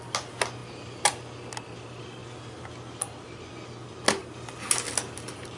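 Plastic magnetic building tiles clicking as they snap together and knock on a tabletop: irregular sharp clicks, a few close together about five seconds in.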